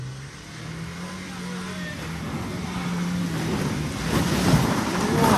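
Off-road SUV engine working hard on a steep climb, its pitch stepping up about half a second in and getting loudest near the end, where a rush of noise joins it.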